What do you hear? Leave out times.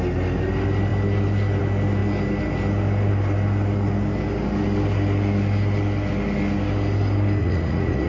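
Riding mower's engine running steadily at mowing speed, with a high steady whine over it.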